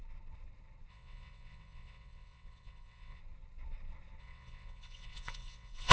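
A low steady rumble, then a few light clicks and one loud, sharp knock near the end as a silver hake is hauled up out of the ice fishing hole.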